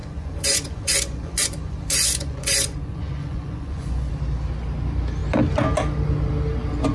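Ratchet wrench worked in five short clicking strokes. A few seconds later come three sharp metallic clicks, the loudest sounds here.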